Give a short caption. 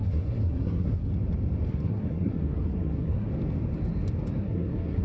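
Airbus A320-200's CFM56-5B engines at takeoff thrust, heard inside the cabin during the takeoff roll: a loud, steady rumble.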